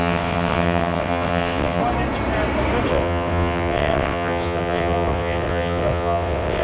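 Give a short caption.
An A-10 Thunderbolt II's twin General Electric TF34 turbofans passing by in flight.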